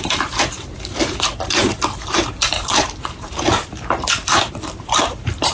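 Close-miked eating: a quick, irregular run of crunches and chewing of marinated raw crab with fresh lettuce, mixed with lettuce leaves crinkling as they are folded by hand.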